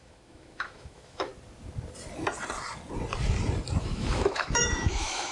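Handling noise from test leads and their clips being set into a hard carrying case: a series of separate clicks and clinks, one ringing briefly near five seconds in, over rustling and bumping from about two to five seconds in.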